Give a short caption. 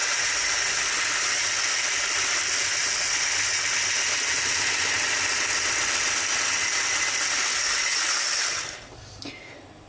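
Hand blender with a whisk attachment running in a tall beaker of kefir batter on its lowest speed.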